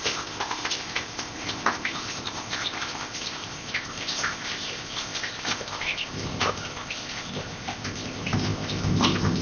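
Rain falling, heard as a quiet hiss with many separate drops ticking irregularly. A low steady sound comes up in the second half.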